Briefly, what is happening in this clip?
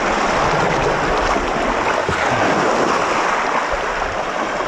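Small waves lapping and washing over shallow water and a cobble beach as a sea kayak glides in close to shore.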